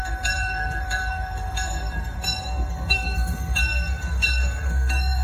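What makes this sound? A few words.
crossing bell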